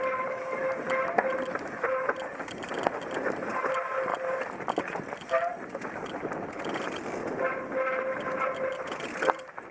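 Mountain bike rolling fast down a rocky dirt trail: a steady rattle of the bike and tyres over stones with frequent sharp clicks and knocks. A steady buzzing tone rides over it and drops out twice.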